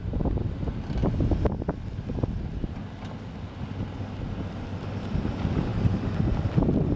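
Wind buffeting the microphone with low rumbling and irregular pops, over the engine of a compact pickup truck as it drives off across a dirt lot.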